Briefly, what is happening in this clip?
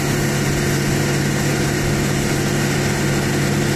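Outboard motor running steadily, driving a small boat under way, with the rush of water from the boat's wake.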